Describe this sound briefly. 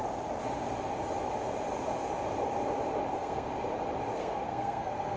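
SMRT C651 metro train heard from inside the passenger car, running steadily between stations: a continuous rumble of wheels on rail and running gear at an even level.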